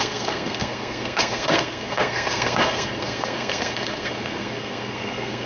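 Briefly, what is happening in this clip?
Charger packaging handled: cardboard box and plastic blister pack knocking and tapping.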